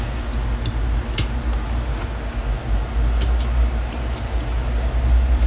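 Light clicks of small metal diecast model cars being picked up and set down on a tabletop, a few separate taps, the sharpest about a second in, over a steady low background rumble.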